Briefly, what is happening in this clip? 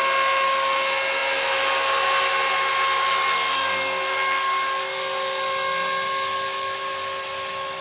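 EXI 450 SE electric RC helicopter (450-size T-Rex clone) hovering: a steady high-pitched whine from its electric motor and gears over the rotor noise.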